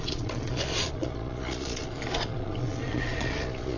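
A few small clicks and taps as a cardboard salt canister is picked up and tipped over a spoon, over a steady low hum.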